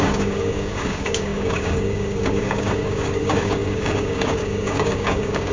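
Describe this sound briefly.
Hoover Dynamic Next washing machine's drum motor turning the drum in the main wash of a 40°C cottons cycle: a steady hum with scattered knocks from the tumbling wet load.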